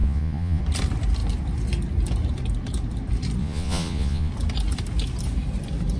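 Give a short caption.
Someone eating a salad: scattered clicks of a utensil against the container and chewing, over a steady low rumble inside a car.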